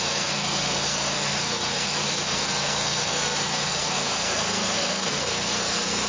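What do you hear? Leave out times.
Wood-Mizer LT10 portable band sawmill running steadily, its gasoline engine driving the band blade through a pine cant as the saw head is pushed along by hand.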